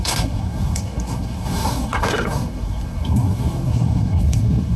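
Boiled crawfish being eaten by hand: shells cracking and peeling between the fingers, with close-up chewing and a few short sharp crackles.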